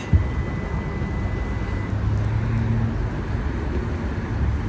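Car exterior door handle pulled, with one sharp latch thump about a third of a second in, over a steady low rumble. A thin high steady tone sounds for the first two seconds.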